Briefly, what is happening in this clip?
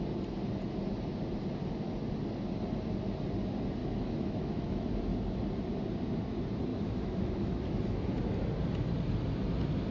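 Automatic car wash running with its spinning blue brushes scrubbing along the car's sides, heard from inside the cabin.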